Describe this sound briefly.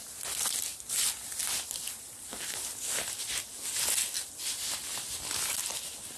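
Footsteps on dry grass and leaf litter.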